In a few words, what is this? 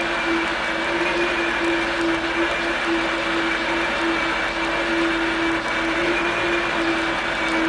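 machine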